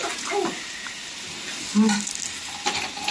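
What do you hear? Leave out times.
Water poured from a thermos flask into a small container.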